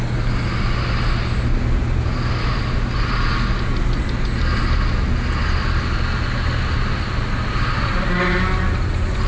美崙海濱公園, Hualien City - Construction sounds harbor area
In the roadside park, Cicadas sound, Traffic Sound, Construction sounds harbor area
Binaural recordings
Hualien County, Taiwan, 27 August 2014, 18:34